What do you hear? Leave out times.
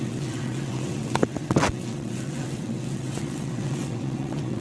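A steady low machine-like hum of room background.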